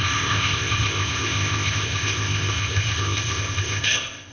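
Inverter-driven geared electric motor running with a steady hum and a whine. About three and a half seconds in, a sharp click and the motor stops, its sound dying away within half a second.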